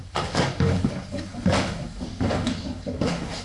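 Footsteps on bare wooden stairs: a series of uneven thuds and knocks as someone goes down the steps.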